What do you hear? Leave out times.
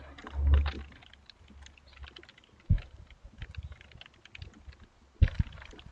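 Typing on a computer keyboard: an irregular patter of key clicks.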